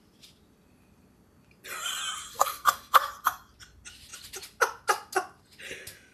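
A man's breathy laughter in short bursts, starting about one and a half seconds in and coming in two quick groups of three.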